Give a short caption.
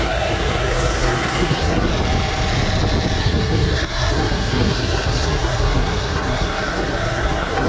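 Motorised zipline rescue robot running along the steel cable.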